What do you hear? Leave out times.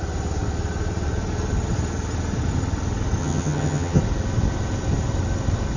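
A small motor vehicle's engine running steadily, with rumble from the tyres on the brick paving and wind on the microphone, heard from on board as it travels along a lane.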